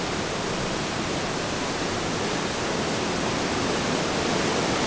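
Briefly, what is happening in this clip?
Stream of white water rushing and cascading over rocks, a steady rushing sound.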